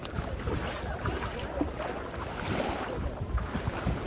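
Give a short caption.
Wind buffeting the microphone over the wash of waves on the shore, with a few louder swells.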